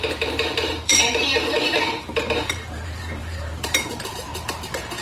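A spoon scraping and clinking against a bowl as chopped ingredients are scooped in, with one sharp clink about a second in.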